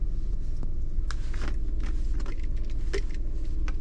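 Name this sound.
stove parts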